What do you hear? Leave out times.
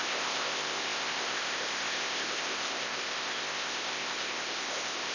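A steady, even rushing noise that does not change.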